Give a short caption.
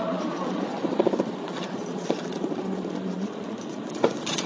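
A paintbrush scrubbing liquid rust remover onto the rusty metal tubes of a Nissan 240SX fuel sending unit: faint scratchy brushing with light clicks and taps of the brush against the metal.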